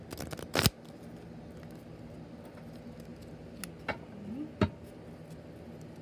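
Beads of a bracelet and handled objects clacking as a hand moves close past the microphone: a quick run of sharp clicks in the first second, then a few lighter taps about four to five seconds in, over a faint steady low hum.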